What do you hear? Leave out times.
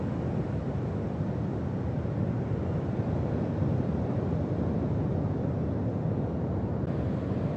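Ocean surf breaking and washing up a sandy beach, a steady rush, with wind on the microphone.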